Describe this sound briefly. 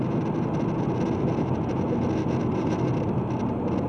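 Diesel car running steadily, a continuous engine and road rumble with no sudden changes.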